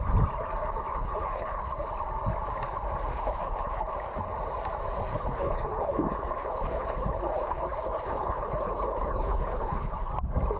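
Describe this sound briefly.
Underwater sound picked up by a GoPro's microphone under water: a steady muffled rushing, with now and then a low gurgle or thud from scuba divers' exhaled bubbles.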